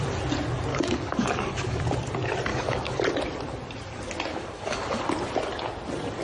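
Water sloshing around a hippo's body, with a scatter of sharp, irregular knocks and small splashes as apples land in its open mouth and in the water.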